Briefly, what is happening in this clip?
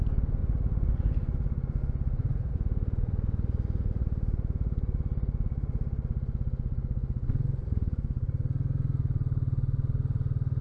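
Royal Enfield Classic 350's single-cylinder engine and exhaust running at road speed, the low note shifting in pitch a few times as the bike speeds up and slows.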